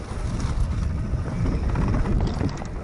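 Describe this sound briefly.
Wind rushing over the microphone while a mountain bike rolls fast down a dirt, leaf-covered trail, with tyre noise and the bike's rattles and knocks over bumps.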